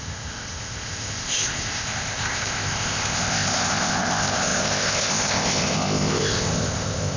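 A motor vehicle's engine passing close by, growing louder to a peak about six seconds in and then fading away.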